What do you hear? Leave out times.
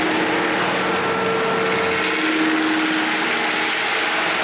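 Large industrial wood chipper running steadily with a loud mechanical hum, its chain-slat infeed conveyor moving.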